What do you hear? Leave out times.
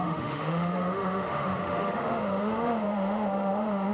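Engines of GAZ-based autocross racing trucks running hard, the engine note wavering up and down as they accelerate and ease off on the dirt course.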